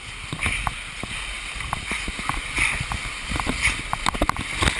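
Whitewater rapids rushing and splashing around a plastic sit-on-top kayak, with frequent sharp splashes and knocks throughout. The splashing grows louder and busier near the end.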